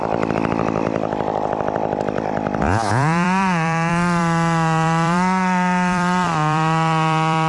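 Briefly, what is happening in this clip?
Gasoline chainsaw revved in quick bursts.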